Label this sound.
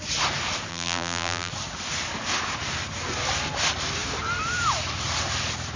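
wind and surf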